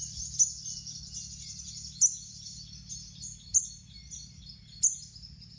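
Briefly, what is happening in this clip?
Sunbirds calling: a steady stream of short, high, sharp chirps.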